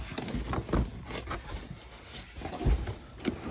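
Handling noise of unpacking: plastic packing and a cardboard shipping box rustling and knocking as a mixing console is reached for inside the box. There are scattered small clicks and a few thuds, the clearest about a second in and a low thump about three seconds in.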